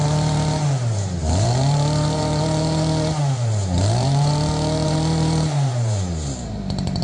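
Makita MEM2025 20cc two-stroke brush cutter engine revved three times on the throttle: each time it climbs to high speed, holds there for one to two seconds and drops back. It settles to idle near the end.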